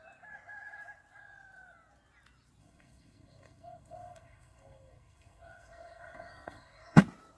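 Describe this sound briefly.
Roosters crowing: two long crows.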